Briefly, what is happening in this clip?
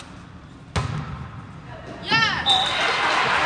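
Volleyball being played in a gym: sharp thuds of the ball off players' hands and the floor, with players and spectators shouting and cheering in between.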